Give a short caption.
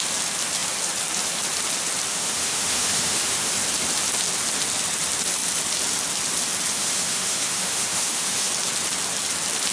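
Gentle rain falling steadily: an even hiss with faint scattered patter of drops.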